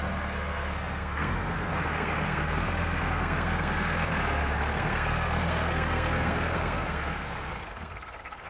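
Massey Ferguson 385 tractor's diesel engine working hard under heavy load as it drags a sugarcane-laden trolley through soft sand. The engine is loudest through the middle and eases off near the end.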